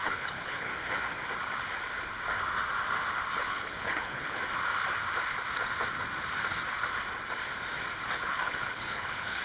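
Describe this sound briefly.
Water rushing and splashing along a Fanatic Ultra Cat windsurf longboard's hull as it sails through chop.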